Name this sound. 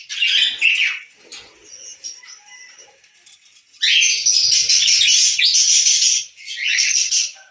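parrots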